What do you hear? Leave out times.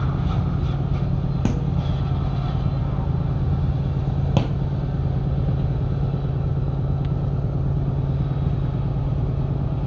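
Steady low engine rumble of motor vehicles or machinery.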